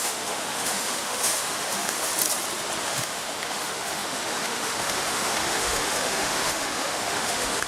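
Steady rushing noise of flowing water.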